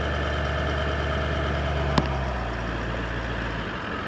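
Toyota 200 Series Landcruiser's V8 engine running steadily at low revs, with a single sharp click about two seconds in.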